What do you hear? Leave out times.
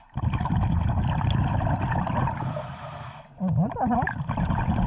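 Scuba diver breathing underwater through a regulator: short hissing inhalations alternate with long rumbling, gurgling exhalations of bubbles.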